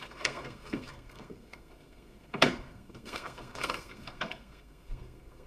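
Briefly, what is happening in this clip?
Irregular clicks and knocks of a paper pianola roll being fitted into the player piano's spool box by hand.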